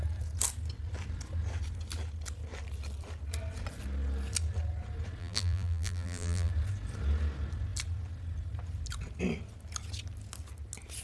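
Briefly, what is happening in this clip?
Close-miked eating: chewing and crisp crunches.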